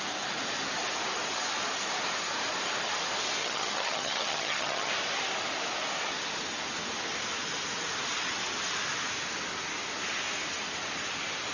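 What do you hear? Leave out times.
Pressure washer jet spraying water onto a truck's engine and chassis: a loud, steady hiss of water.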